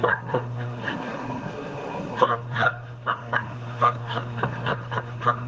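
Someone giggling in short, high-pitched bursts over the steady low hum of a jetted whirlpool tub's pump.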